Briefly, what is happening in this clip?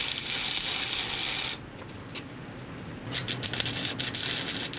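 Arc welding flat steel pieces.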